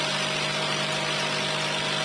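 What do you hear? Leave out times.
Homemade CNC laser cutter running as it cuts fiberglass matting: a steady machine hum with a few held tones over an even hiss.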